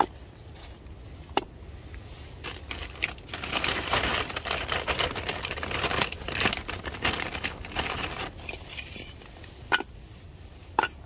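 Split firewood logs being handled and stacked beside a wood-burning stove: a few sharp wooden knocks as logs are set down, and a rustling, crinkling stretch in the middle.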